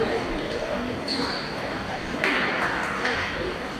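Echoing voices of players and bench in a large sports hall, with a handball bouncing on the wooden floor. A brief high squeak comes about a second in, and a short rush of noise, the loudest moment, comes a little past halfway.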